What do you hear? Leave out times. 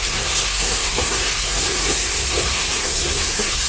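Ground paste sizzling in hot oil in a black wok, steady throughout.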